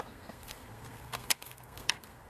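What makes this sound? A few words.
magnet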